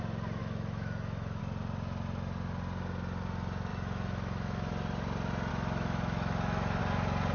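Craftsman riding lawn mower's engine running steadily as the mower drives along, growing louder over the last few seconds as it comes closer.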